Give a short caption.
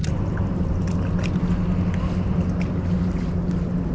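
Bass boat's bow-mounted electric trolling motor running with a steady low hum.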